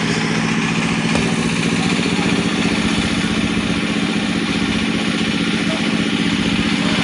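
An engine idling steadily with an even, rapid pulse.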